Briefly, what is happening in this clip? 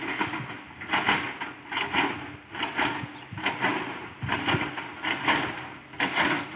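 A cow licking another cow's hide.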